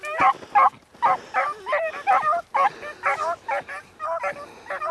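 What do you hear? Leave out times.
A pack of beagles baying while they run a rabbit's trail, in short, quick, repeated barks from several dogs.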